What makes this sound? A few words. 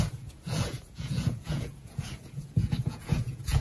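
dough kneading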